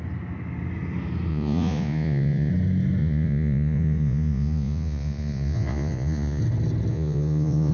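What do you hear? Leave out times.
Engines of modified cars crawling along in a street cruise: a steady, loud low exhaust rumble, with a few short revs rising in pitch.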